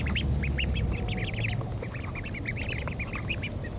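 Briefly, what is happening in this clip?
Indian Runner ducklings, about a month old, peeping.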